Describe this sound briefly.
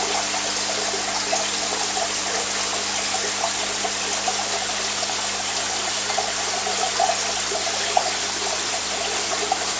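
Aquarium water circulation: water trickling and splashing steadily, with small louder splashes now and then, over a low steady hum from the tank's pump.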